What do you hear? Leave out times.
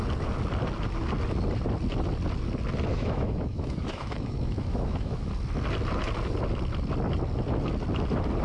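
Mountain bike riding over a wet, rough trail: wind rushing over the microphone, tyre noise and frequent knocks and rattles from the bike.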